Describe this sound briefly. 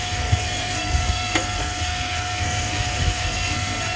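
Jeweller's rotary handpiece running with a steady high whine while its small burr grinds against a gold bracelet, with brief louder scrapes each time the burr bites the metal.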